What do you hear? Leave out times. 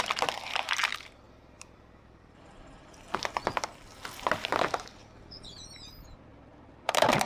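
Car tyre rolling over and crushing small objects on asphalt.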